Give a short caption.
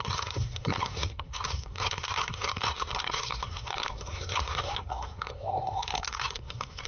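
Plastic detergent packets used as planters crinkling and crunching as hands handle them and the plant in them.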